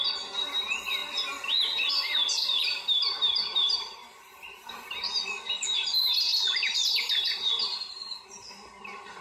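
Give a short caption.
Songbirds chirping and singing in repeated rapid series of high notes.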